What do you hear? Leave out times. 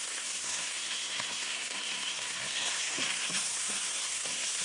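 Chicken and vegetable stir-fry sizzling in hot oil in a nonstick pan, with scattered short knocks and scrapes of a utensil against the pan as it is stirred.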